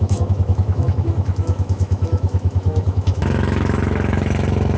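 A small engine running with a fast, even pulsing beat. About three and a half seconds in it turns suddenly louder and fuller and stays that way.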